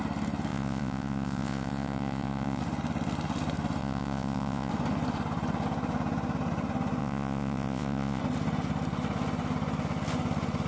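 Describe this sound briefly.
Engine of a remote-controlled tracked lawn mower running steadily under load as it cuts through tall dry grass and weeds.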